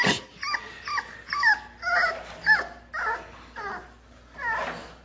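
Bulldog puppy whining in a string of short, high calls that bend up and down in pitch, about two a second.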